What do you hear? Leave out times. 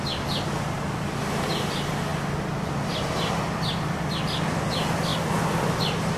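Motor yacht's engines running at a steady low hum.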